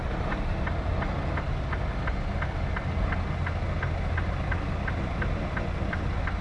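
Semi-truck diesel engine running at low idle while the tractor reverses slowly, heard inside the cab, with a light, even ticking about three times a second over the steady rumble.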